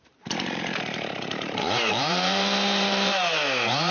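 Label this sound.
chainsaw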